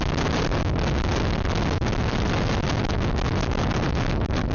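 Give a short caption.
Motorcycle under way on the road: its engine runs with a steady low drone beneath heavy wind noise on the microphone.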